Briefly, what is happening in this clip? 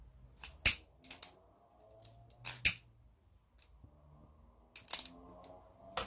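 A long-nosed utility lighter being clicked to light a cloth.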